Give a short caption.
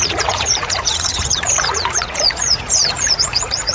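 Many white-eyes (pleci) chirping and twittering together in quick, overlapping high calls, over a steady sound of trickling, pouring water.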